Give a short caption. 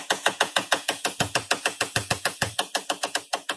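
Hammer blows on the car's bent rear body and frame metal.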